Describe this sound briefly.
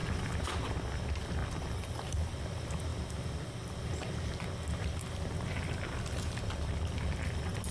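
Steady low bubbling of a pan of salmon heads simmering on a portable burner, with scattered sharp clicks as a Shiba Inu licks and eats salmon scraps from a ceramic plate.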